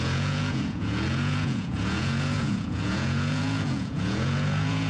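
Naturally aspirated LS V8 (an iron-block 6.0 stroked to 402) in a Chevy mud truck, revving hard and easing off about once a second, five times over, while the spinning tyres sling mud.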